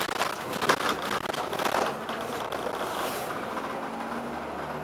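Clicks and rattles inside the upper deck of a double-decker bus. From about three and a half seconds in they give way to a steady low engine hum.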